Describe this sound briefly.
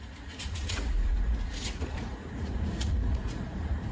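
Kitchen knife cutting fresh coconut flesh into pieces by hand over a metal pot.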